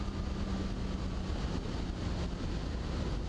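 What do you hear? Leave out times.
Motorcycle engine running at steady cruising speed, its pitch rising gently a couple of times, under heavy wind rush on the helmet-mounted camera's microphone.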